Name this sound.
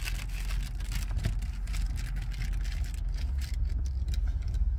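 window cover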